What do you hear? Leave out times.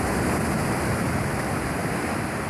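Sea surf breaking and washing among boulders on a rocky shore.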